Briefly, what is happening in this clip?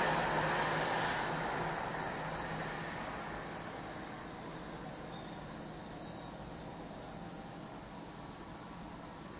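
A chorus of cicadas keeps up a steady, high-pitched drone.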